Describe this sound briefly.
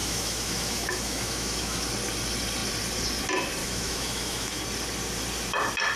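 Chicken pieces frying in oil in a stainless steel pot with a steady sizzle, stirred with a wooden spoon.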